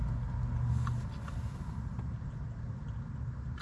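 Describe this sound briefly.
Steady low vehicle rumble heard inside a car cabin, with a few faint clicks from eating and handling food.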